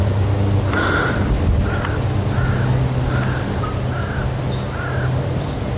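A bird calling about eight times in short, evenly repeated calls; the first is the loudest. Under the calls runs a faint, steady low drone from the distant biplane's engine.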